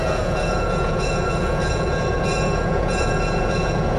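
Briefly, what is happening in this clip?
EMD GP7 diesel locomotive approaching, its engine and wheels on the rails growing steadily louder.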